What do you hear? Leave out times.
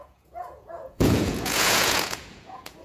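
Two 60 g canister shells fired in turn from a mortar rack.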